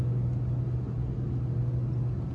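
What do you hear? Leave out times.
Cabin noise inside a Boeing 787-9 airliner during takeoff: a loud, steady engine drone over a low rumble.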